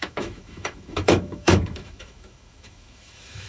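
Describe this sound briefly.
Plastic interior light fitting being pushed back into a van's roof lining: small clicks and rattles.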